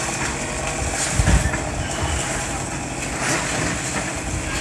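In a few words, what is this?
power saw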